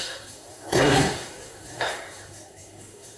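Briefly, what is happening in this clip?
Kitchen handling noise at a gas stove: a run of about seven sharp clunks and knocks.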